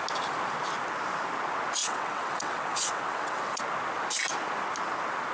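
Knife blade scraped down a ferrocerium fire steel to throw sparks into a dry-grass tinder nest: several short, sharp scrapes at irregular intervals, the longest about three-quarters of the way in.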